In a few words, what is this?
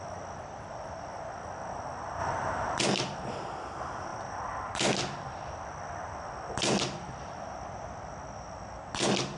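air pistol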